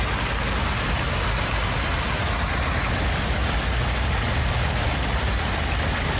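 Waterfall: falling water rushing in a steady, even hiss.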